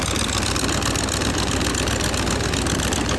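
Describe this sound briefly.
Naturally aspirated Hino V8 diesel engine of a tillage tractor running steadily and loudly.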